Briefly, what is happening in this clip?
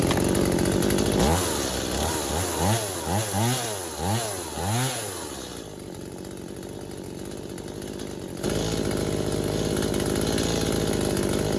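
Stihl MS170 two-stroke chainsaw running with its new cylinder and piston.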